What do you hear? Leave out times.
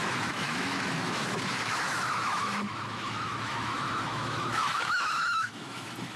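A car driving at speed, engine and tyre noise running steadily.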